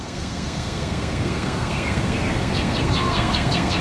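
Steady low outdoor rumble. About one and a half seconds in, a bird calls with two falling chirps and then breaks into a rapid trill of short downward notes, about seven a second.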